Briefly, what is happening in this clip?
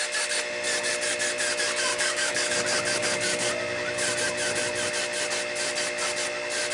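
Pneumatic paint spray gun hissing as it sprays black paint onto metal speaker frames and magnet covers, the hiss broken by many brief pauses. A steady hum of several tones runs underneath.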